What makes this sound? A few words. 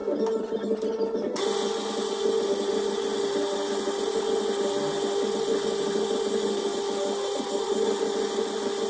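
metal lathe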